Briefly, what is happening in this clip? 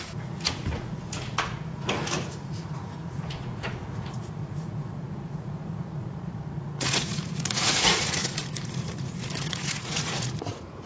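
Kitchen handling sounds: a plastic bread bag crinkling and scattered short clicks and scrapes of food preparation over a steady low hum.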